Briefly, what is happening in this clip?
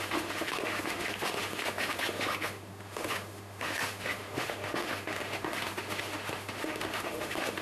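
A kitchen utensil stirring and scraping thick tart dough in a mixing bowl, working in the freshly added ground almond, with many small irregular knocks and scrapes against the bowl.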